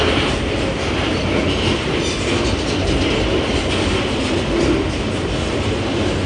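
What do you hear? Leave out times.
Wagons of a long pulp freight train rolling steadily past at close range: an even rumble of steel wheels on the rails, with scattered light clicks.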